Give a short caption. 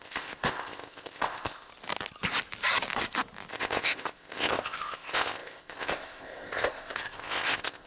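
Dry juniper branches being broken up for stove kindling.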